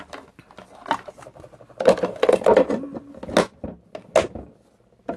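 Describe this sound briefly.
Hard plastic food-container lids and tubs clicking and clattering as they are handled and set down.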